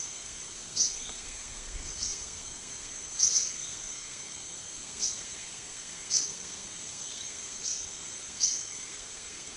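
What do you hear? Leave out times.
Outdoor woodland ambience: a steady high-pitched insect drone.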